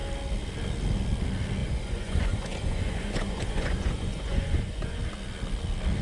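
Priority 600X trail bike on 29x3 tyres rolling over dirt singletrack: a steady low rumble of tyres and wind on the microphone, with scattered small knocks and rattles from bumps in the trail.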